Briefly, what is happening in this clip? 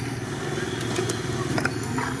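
Steady low rumble of distant motor traffic, with a few faint clicks.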